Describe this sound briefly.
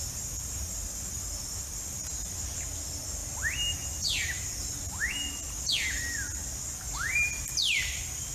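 A steady high-pitched insect chorus of crickets or cicadas runs throughout.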